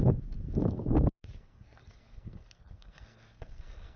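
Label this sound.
wind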